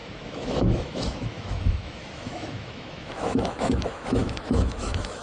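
Knife cutting through a crusty toasted sandwich roll on a wooden board: a single knock about half a second in, then a quick run of short crunching strokes in the second half as the blade saws through the crust.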